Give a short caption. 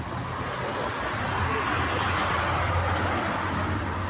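Indistinct voices over passing road traffic that swells and fades a few times, with scattered clicks and bumps.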